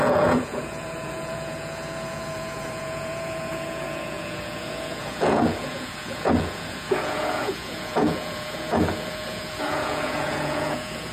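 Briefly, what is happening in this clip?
Toybox 3D printer's motors moving the print head and bed during its warm-up test.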